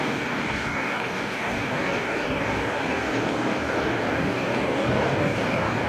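Steady wind buffeting the microphone, with water rippling; no distinct motor tone stands out.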